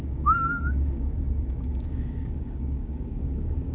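Steady low rumble of a car's engine and tyres heard inside the cabin while driving, with one short rising whistle about half a second in.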